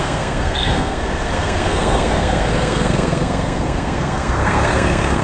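BMW G 310 GS's single-cylinder engine idling steadily at a standstill, with road traffic going by.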